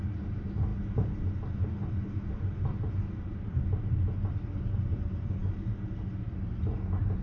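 Interior ride noise of a Düwag GT8S articulated tram in motion: a steady low rumble with a few light knocks and a faint steady high whine.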